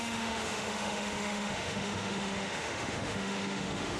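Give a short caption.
Motorcycle engine heard from the rider's seat on a circuit lap: the engine note drops as the bike slows for a corner.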